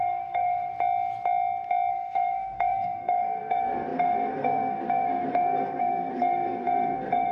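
Railway level-crossing warning bell ringing steadily, about two strikes a second. From about three and a half seconds in, the rumble of a train running past rises under the bell.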